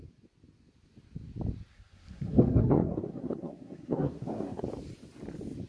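Wind buffeting a phone's microphone in irregular gusts of low rumble, the strongest about two and a half seconds in.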